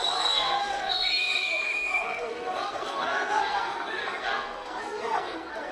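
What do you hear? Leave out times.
Arena crowd of spectators and coaches shouting and chattering over one another during a wrestling bout.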